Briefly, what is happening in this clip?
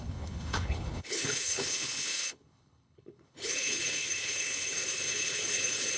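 Power drill boring a hole through a painted metal plate.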